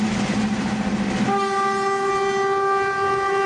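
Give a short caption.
Passenger train running along the track with a rolling rumble.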